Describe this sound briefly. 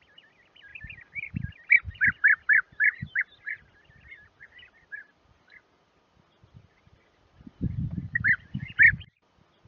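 European bee-eaters calling.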